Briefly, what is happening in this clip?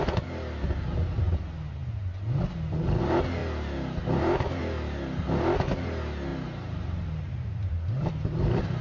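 ABT-tuned 735 hp Audi RS6 Avant's twin-turbo 4.0-litre V8 revved while stationary: about ten short throttle blips, several in quick pairs, each rising and falling back to idle, with sharp pops through the exhaust among the blips.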